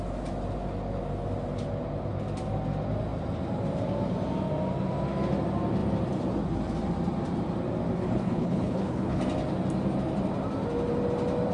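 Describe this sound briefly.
Ride inside a Mercedes-Benz O530G Citaro articulated bus as it pulls away and accelerates. The engine and drivetrain hum rises in pitch, drops back and rises again, with rattles and an occasional sharp click from the cabin.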